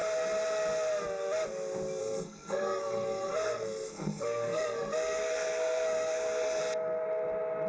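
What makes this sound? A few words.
steam whistle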